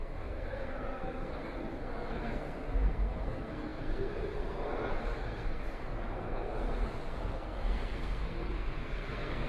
Power Station of Art, Shanghai - Erection of power lines
Construction workers are arranged exhibition, the third floor, The museum exhibition is arranged, Binaural recording, Zoom H6+ Soundman OKM II (Power Station of Art 20131130-1)